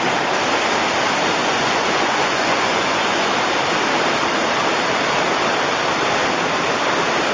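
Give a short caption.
Small river waterfall.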